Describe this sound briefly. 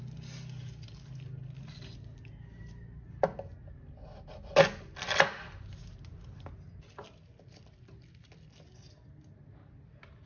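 A kitchen knife blade tapping and cracking the shells of salted eggs on a wooden board.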